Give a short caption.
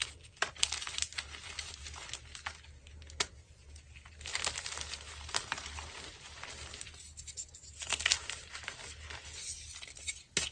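Blocks of dyed gym chalk crushed and crumbled by hand: a continuous soft crunching and crackling, broken by many sharp snaps as chunks break apart.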